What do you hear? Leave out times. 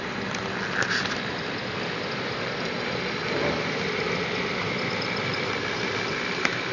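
HO scale model train, a diesel locomotive pulling autorack cars, running past on curved track: a steady rumble of wheels on rail and motor hum.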